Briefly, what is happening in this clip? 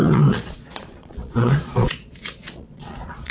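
A small cardboard box being opened and a liquid eyeliner pen slid out: a few light clicks and crinkles of card.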